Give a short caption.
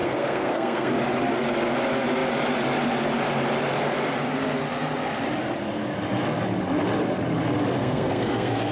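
A field of Sport Modified dirt-track race cars running together, their V8 engines a loud, steady, continuous din as the pack circles the oval.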